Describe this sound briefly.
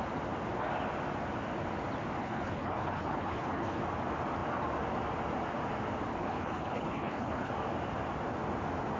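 Calm harbour ambience made mostly of a steady low rumble of distant city traffic, with a faint steady hum underneath.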